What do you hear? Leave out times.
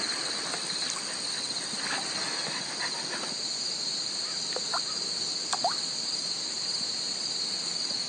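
Late-summer insect chorus of crickets, a steady high-pitched trilling.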